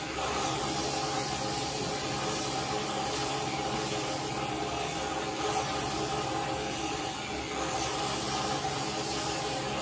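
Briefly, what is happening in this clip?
Electric sheep shears running steadily with a continuous hum, clipping the fleece off a sheep.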